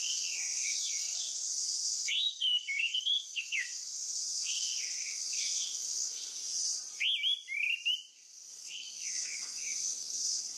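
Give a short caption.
Male orange-headed thrush singing.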